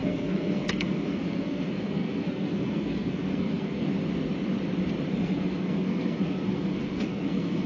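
Steady low rumble of a jet airliner's engines and cabin air heard from inside the cabin while taxiing, with two faint clicks, one about half a second in and one near the end.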